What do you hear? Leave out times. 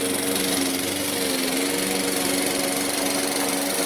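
Poulan Pro 21-inch gas push mower with a Honda engine running steadily while cutting grass.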